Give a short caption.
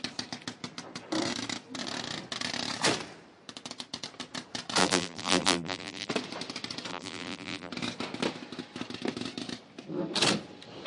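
Fireworks going off close by: a dense run of rapid crackling and popping.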